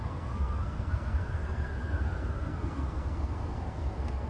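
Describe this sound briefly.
An emergency vehicle siren wailing.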